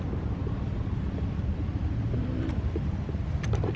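Wind buffeting the microphone of a handheld camera carried outdoors, a steady low rumble, with a few faint clicks near the end.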